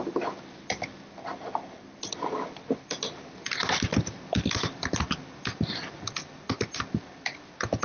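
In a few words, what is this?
keyboard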